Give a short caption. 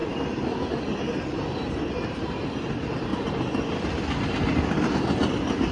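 CSX freight train of empty steel-slab flatcars rolling past at a steady speed: continuous noise of steel wheels running on the rails.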